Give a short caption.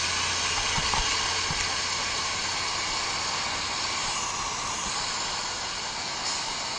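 Bicycle ridden over rough off-road ground, heard through a head-mounted action camera's microphone.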